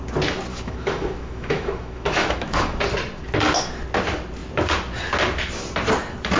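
A string of short knocks and clicks, roughly one to two a second and uneven, from things being handled at a refrigerator door, over a low steady hum.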